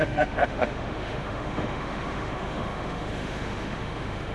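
Caterpillar 3406B diesel in a Peterbilt 362 cabover idling steadily, heard from inside the cab.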